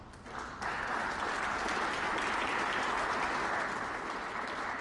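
Audience applauding in a snooker arena. The clapping swells about a second in and slowly fades toward the end.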